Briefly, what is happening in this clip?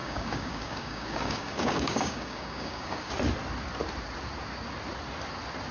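Split bamboo slats knocking and clattering as they are handled and set into a bamboo fence: scattered light knocks.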